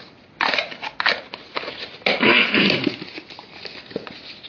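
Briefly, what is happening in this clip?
Kitchen utensils and a plastic food tub being handled.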